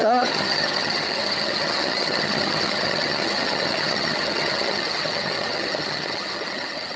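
Forest insects chirring: a high buzz pulsing about five times a second over a steady whine, fading out near the end. A brief laugh right at the start.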